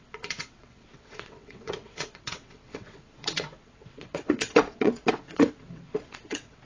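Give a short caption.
Handling clicks and taps as a base plate is fitted to the underside of a gumball machine and a small screw is turned into it with a screwdriver, with a few louder knocks of the machine being moved.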